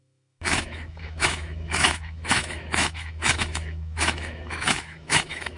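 A run of about a dozen short, sharp scraping strokes, roughly two a second, starting about half a second in, over a low steady hum.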